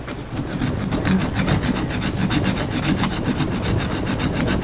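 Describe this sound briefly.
Hand file rasping across the mangled teeth of a steel gear clamped in a vise, in a run of short back-and-forth strokes, filing the damaged teeth back into shape.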